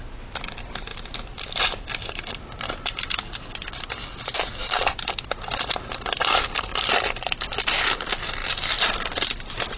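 Clear plastic wrapper of a Panini Contenders football card pack being torn open and crinkled by hand: a long run of irregular tearing and crinkling noises that starts about half a second in.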